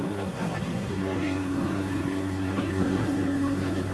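A small motorboat's engine running steadily under way; its note wavers briefly about half a second in, then settles at a slightly higher pitch.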